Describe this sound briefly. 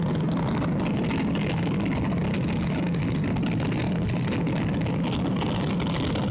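Jet truck turbine engines running at the starting line: a loud, steady roar.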